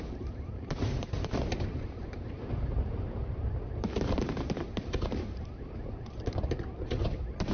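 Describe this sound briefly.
A fireworks display at full barrage: aerial shells bursting in rapid succession, a dense, unbroken run of booms and crackles.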